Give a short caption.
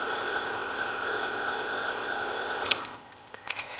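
Craft embossing heat tool blowing steadily, melting embossing powder on a stamped design, with a faint steady whine in its whir.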